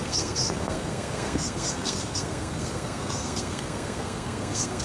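Marker pen writing on a whiteboard: faint, short squeaky strokes in three clusters, near the start, about one and a half seconds in and near the end, with pauses between.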